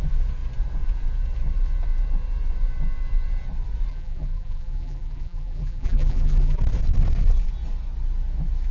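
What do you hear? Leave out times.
Low, steady rumble of a car's engine and tyres on a wet road, heard from inside the cabin.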